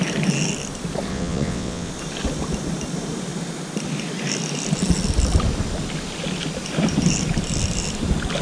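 A spinning reel being cranked to bring in a hooked smallmouth bass, over the sound of creek water.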